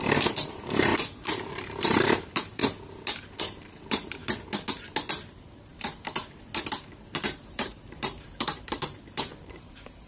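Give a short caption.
Beyblade Burst spinning tops launched into a plastic stadium.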